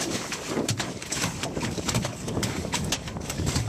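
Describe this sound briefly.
A freshly landed Atlantic halibut thrashing on an aluminium boat deck.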